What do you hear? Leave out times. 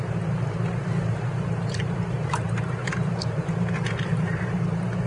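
Steady low drone of a boat's engine running.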